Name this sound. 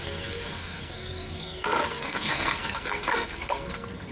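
pouring water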